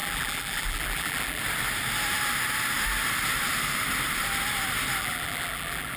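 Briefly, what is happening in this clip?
Continuous hiss and scrape of a board or skis sliding fast over groomed piste snow, mixed with wind buffeting the helmet or chest camera's microphone.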